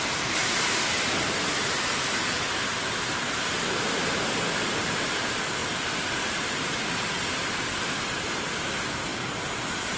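A steady, even rushing hiss that eases off slowly, with a single short click near the end.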